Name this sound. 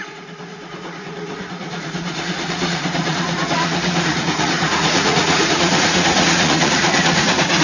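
steam locomotive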